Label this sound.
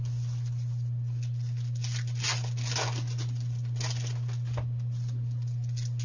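card pack wrapper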